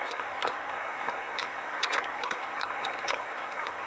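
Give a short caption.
Steady rain falling on the water and the wooden canoe.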